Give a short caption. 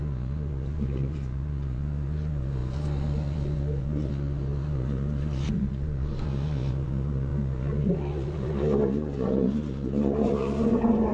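Engine of a high-pressure drain jetter running at a steady drone while its hose jets water down a sewer drain.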